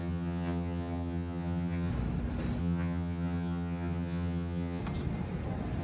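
Shopping cart rolling across a polished store floor: a steady low rumble with a few faint rattles, over a steady hum.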